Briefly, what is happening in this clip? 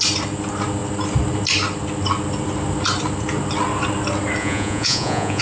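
Eating sounds of one person at a meal.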